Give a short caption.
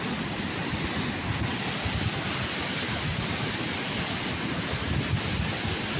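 Muddy flash-flood torrent rushing over fields and stone terrace walls: a loud, steady rush of water, with low gusty rumbles now and then.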